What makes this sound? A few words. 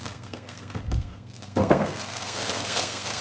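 packing material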